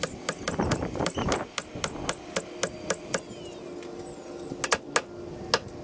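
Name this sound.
nail gun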